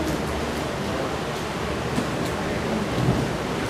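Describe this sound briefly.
Steady hiss of room noise, with a few faint, scattered taps and scrapes of chalk on a blackboard as a diagram is drawn.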